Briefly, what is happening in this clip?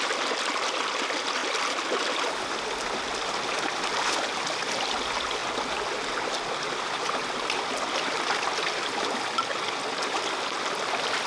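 Shallow stream running over rocks: a steady rush of water, with a few sharp ticks here and there.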